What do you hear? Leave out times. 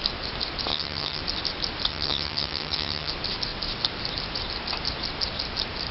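A hedgehog chewing and smacking as it eats from a metal tray: a rapid, irregular run of small, sharp clicks over a steady background hiss.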